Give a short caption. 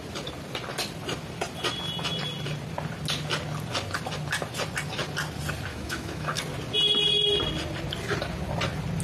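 Close-miked eating sounds: wet chewing and sharp mouth clicks and smacks as mouthfuls of chicken biryani are eaten by hand, over a low steady hum.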